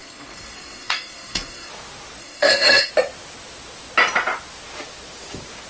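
Cone 5 glaze-fired ceramic pots clinking against each other and the kiln as they are handled: a single ringing clink about half a second in, a cluster of clinks around three seconds, and another short cluster a little later.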